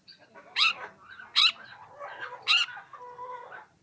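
Young long-tailed shrike singing: three loud, brief, harsh notes about a second apart, with softer chattering phrases and a couple of short held whistles between them.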